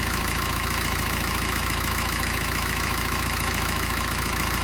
engine of my narrowboat Celestine